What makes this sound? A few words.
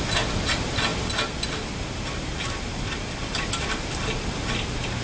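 screws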